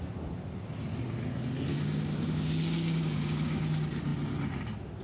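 A motor vehicle's engine passing close by, growing louder for about two seconds and then fading away.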